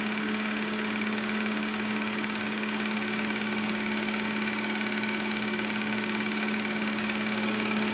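GAF Anscovision 488 dual 8 film projector running: a steady motor hum with a rapid, even mechanical chatter on top, a little noisy as this older projector is, running smoothly on a freshly changed drive belt.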